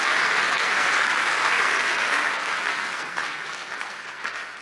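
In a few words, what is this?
audience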